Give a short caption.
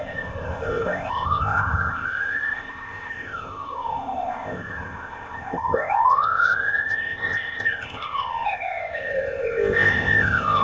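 Police-style siren wailing.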